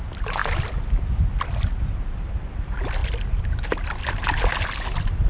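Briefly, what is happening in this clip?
A hooked trout splashing and thrashing at the water's surface in several bouts.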